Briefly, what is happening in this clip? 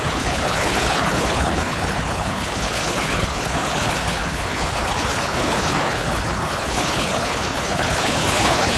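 Sea waves and wind on the microphone.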